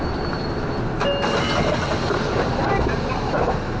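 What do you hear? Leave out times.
City bus cabin while driving: steady engine and road noise, with short clicks and rattles a few times.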